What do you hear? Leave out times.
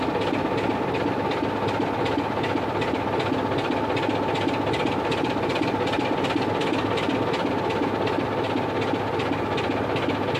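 Diesel locomotive engine running steadily at constant revs, its rapid even firing beats topped by a steady whine.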